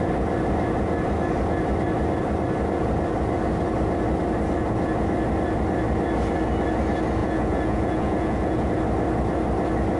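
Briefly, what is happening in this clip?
Class 66 diesel locomotive's EMD two-stroke V12 engine running steadily, heard from inside the cab as the train rolls slowly, with a constant rumbling drone and a thin high whine over it.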